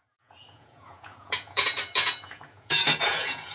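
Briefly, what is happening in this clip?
Metal spoon clinking and scraping against a stainless steel pot as boiled rice dumplings are scooped out of the water.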